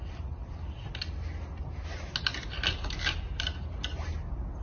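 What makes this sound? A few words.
bolts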